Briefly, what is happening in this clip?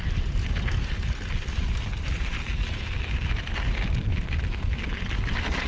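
Mountain bike descending a dry dirt trail.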